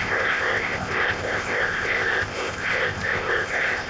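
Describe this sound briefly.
Dense chorus of many frogs calling at once, a continuous rapid chatter that holds steady without a break.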